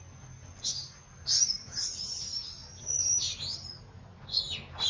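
Baby long-tailed macaque giving a series of short, high-pitched squeaky calls, several falling in pitch, the loudest and longest about two seconds in.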